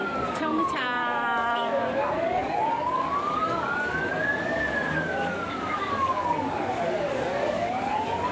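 A siren wailing, its pitch rising and falling slowly about once every five and a half seconds, over crowd chatter.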